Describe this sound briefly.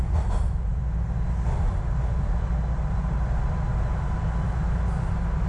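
Toronto subway train running through the tunnel, heard from inside the car: a steady, loud low rumble of wheels on rail with a faint steady whine above it.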